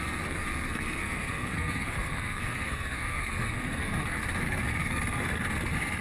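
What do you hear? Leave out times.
Yamaha XT660Z Ténéré's single-cylinder engine running steadily under way, mixed with wind rush on the camera microphone; the engine note swells briefly a few times.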